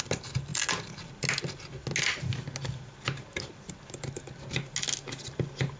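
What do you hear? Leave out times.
Metal pry tools clicking and scraping against the glass back and metal frame of a Samsung Galaxy S6 edge as the heated back cover is pried loose: irregular sharp ticks and clicks, a few louder snaps among them, over a faint steady low hum.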